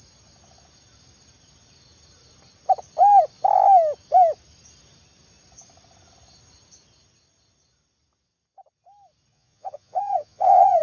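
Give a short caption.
Spotted dove (tekukur) cooing.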